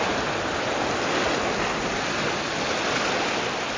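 Ocean surf washing steadily against rocks, with some wind on the microphone.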